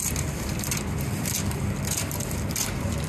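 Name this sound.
scissors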